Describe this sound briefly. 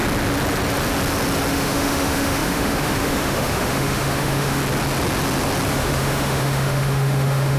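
Electric motor and propeller of a Radian powered glider running under power, heard from a camera mounted on the plane: loud, steady noise with a low hum that comes and goes.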